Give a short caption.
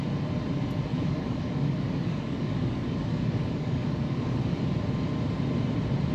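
Automatic car wash machinery heard from inside the car: rotating cloth brushes and water spraying over the bodywork. It makes a steady rushing noise with a faint constant whine of the motors, and no knocks or pauses.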